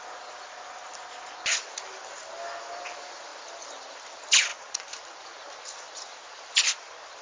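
A handful of short, sharp scratching or scraping sounds spread through, the loudest a little past halfway, over a faint steady hum.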